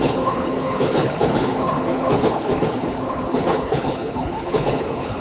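Tokyo Metro 15000 series subway train moving along the platform close by, its wheels clicking over the rail joints under a steady electric tone. It gets a little quieter near the end.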